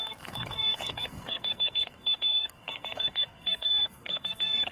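Hidden fox-hunt transmitter's keyed tone heard through a handheld radio receiver's speaker: quick beeps of uneven lengths, short and long, coming in strong.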